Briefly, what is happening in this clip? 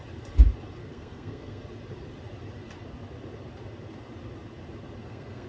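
Steady low kitchen hum.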